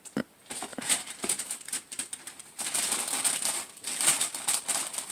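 Paper and cardboard packaging of a shoebox being handled: irregular rustling and crinkling, with a few light knocks near the start and heavier crinkling in the second half.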